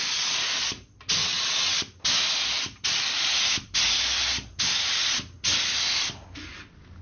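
Compressed-air spray gun hissing in short bursts as the trigger is pulled and released, misting clear-coat rust protector onto a motorcycle engine. There are seven bursts, each under a second, and they stop near the end.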